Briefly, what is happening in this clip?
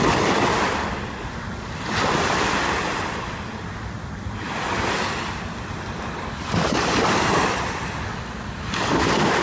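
Small waves breaking and washing up onto a sandy beach.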